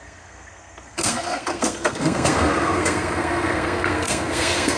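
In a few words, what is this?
truck engine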